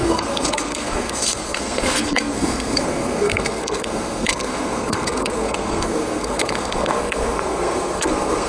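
Sharp metallic clicks at irregular intervals from the mechanism of an antique Vesta hand-crank sewing machine as its parts are handled, with a cluster of clicks near the end.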